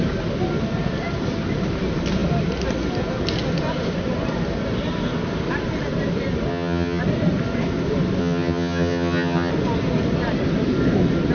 Jardin du Luxembourg - St Sulpice bells from the Roseraie garden
end of the mass bells at noon, with children playing in the sandbox, crows, tennismen, and a plane in the background